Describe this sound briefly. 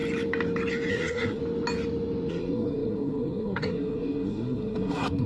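Metal spoon stirring and scraping batter in a ceramic bowl, with scattered light clinks of the spoon against the bowl. A steady hum runs underneath.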